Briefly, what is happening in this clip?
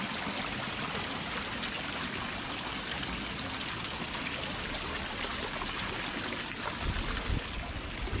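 Water jets of a carved stone fountain spouting and splashing steadily into its basin.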